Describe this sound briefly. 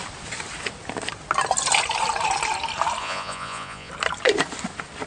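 Camping-stove kit being set up: sharp metal clicks and clinks as the pot stand goes onto a brass spirit burner and a titanium mug is set on top.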